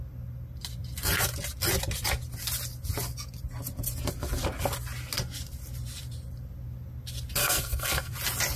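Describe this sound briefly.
Paper being torn by hand in a series of short tears, with paper handling and rustling between them.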